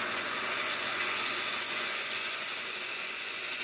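Bench drill press running with a cone-shaped cutter taking metal off the crown of a hand-held aluminium piston: a steady motor and cutting noise with a constant high-pitched whine.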